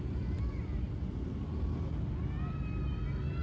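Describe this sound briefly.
City street ambience: a steady low rumble of traffic.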